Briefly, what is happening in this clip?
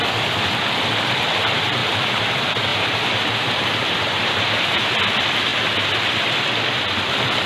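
Mountain stream rushing over boulders.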